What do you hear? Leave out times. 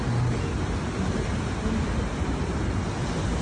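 Steady rush of water pouring up the slope of a sheet-wave surf simulator.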